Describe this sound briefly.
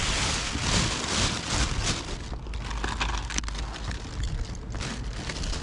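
Thin plastic carrier bag rustling and crinkling as it is handled and litter is put into it, in repeated bouts.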